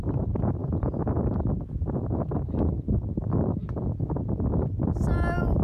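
Wind buffeting the microphone in irregular gusts, a low rumble. Near the end a short high-pitched cry is heard.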